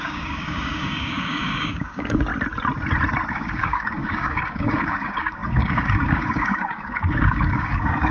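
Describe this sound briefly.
Scuba diver breathing underwater through a regulator.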